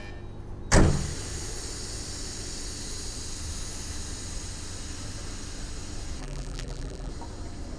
Halmanli, bulgaria - train stop
2 x dpa 6060.
3 July 2022, 22:33